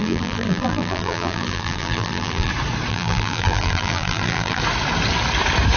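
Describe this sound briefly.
Water from a stone turtle fountain's spouts splashing steadily into its pool, over an uneven low rumble.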